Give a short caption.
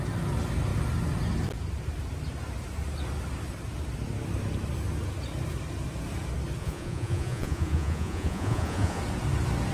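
Steady low rumble of road traffic, with vehicles heard faintly in the distance.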